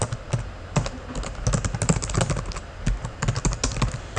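Typing on a computer keyboard: a quick, irregular run of key clicks, with one sharper keystroke about a second in.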